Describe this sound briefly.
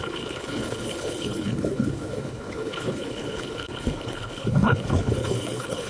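Muffled underwater water noise picked up by a submerged camera.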